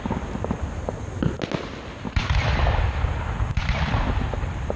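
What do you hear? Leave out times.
Aerial fireworks shells bursting: a string of sharp bangs, several in quick pairs, over a continuous low rumble of further bursts.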